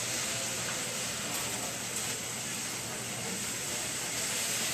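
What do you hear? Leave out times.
Noodles sizzling on a hot teppanyaki griddle as they are stirred and tossed with a metal spatula: a steady hiss.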